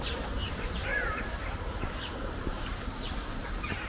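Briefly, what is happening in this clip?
Birds calling on and off over a steady low rumble of wind, with faint regular footsteps.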